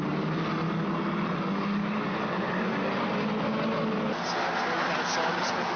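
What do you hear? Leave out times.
Engines of several banger racing cars running hard around the oval in a steady, loud mixed drone.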